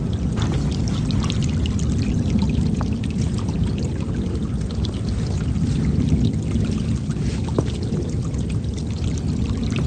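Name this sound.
creek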